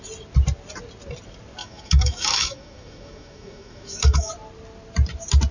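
Computer keyboard keystrokes: a handful of separate sharp clicks a second or so apart, as a letter is deleted and typed again.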